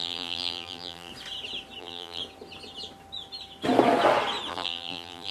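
A brood of about fifty young chicks peeping continuously. About three and a half seconds in, a loud rush of wood shavings as a scoopful is dug up and poured into the brooder.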